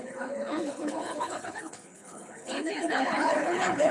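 Crowd chatter: several people talking at once, their voices overlapping, with a brief lull about halfway and louder talk after it.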